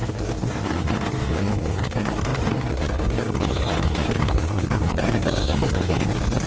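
Wind buffeting the microphone on a moving Hero Splendor motorcycle, with the bike's single-cylinder engine running underneath.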